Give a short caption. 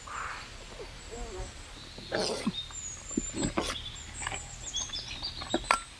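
Outdoor ambience of birds chirping and calling, with several sharp knocks and clatters, some of them likely from the metal cooking pot being handled, over a low steady rumble.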